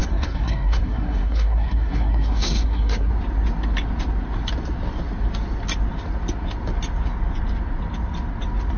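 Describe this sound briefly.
Steady low rumble of an idling truck engine heard inside the cab, with frequent short clicks and taps of wooden chopsticks on a plastic lunchbox tray and quiet chewing.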